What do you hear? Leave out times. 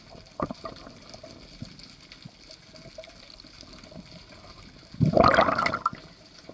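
Underwater sound picked up by a diving camera.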